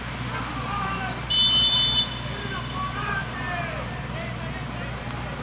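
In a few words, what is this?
whistle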